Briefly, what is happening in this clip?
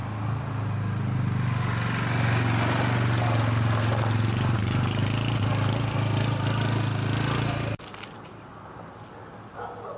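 Yamaha Wolverine 450 quad's single-cylinder four-stroke engine running as the quad is ridden along.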